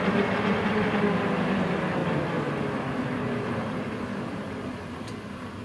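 Eurocopter EC 155 rescue helicopter's twin turbines and rotor winding down on the ground after landing: a steady hum whose pitch sinks slowly while it fades evenly.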